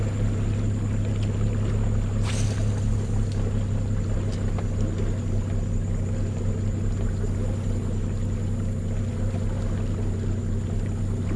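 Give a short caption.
Boat motor running with a steady low hum.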